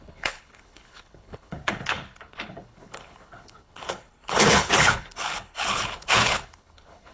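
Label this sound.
impact driver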